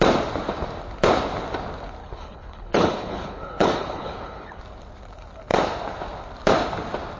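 Aerial fireworks bursting overhead: six sharp bangs at uneven intervals, each trailing off into a rolling echo.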